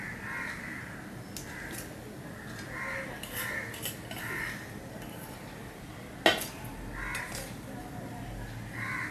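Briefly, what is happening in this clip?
Crows cawing over and over in short calls, with a few clinks of steel plates.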